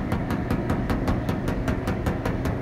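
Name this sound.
gas torch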